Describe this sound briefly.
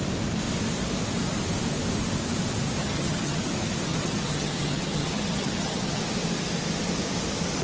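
Waterfall pouring down into a shallow pool, a steady, loud rush of falling and splashing water.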